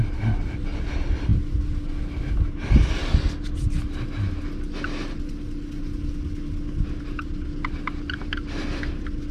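Foam sponge rubbing liquid compound over a scratch on a car's door sill: a few soft swishes with faint small ticks, over a steady low hum and rumble.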